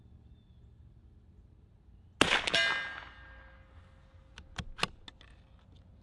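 A single shot from a CZ Varmint MTR .22 LR bolt-action rifle about two seconds in: a sharp crack with a metallic ring that dies away over about a second. About two seconds later comes a quick run of clicks, the bolt being worked to clear the spent case.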